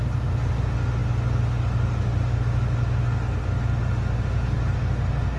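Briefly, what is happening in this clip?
Heavy engine driving a sand-dredging water pump, running at a steady low drone. A steady hiss over it comes from the high-pressure hose jet washing the sand into slurry.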